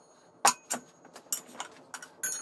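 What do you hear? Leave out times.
Scattered clicks, knocks and metallic clinks of hands and tools working a tire onto a motorcycle's alloy wheel and fitting the wheel into the front fork, a few of the strikes ringing briefly.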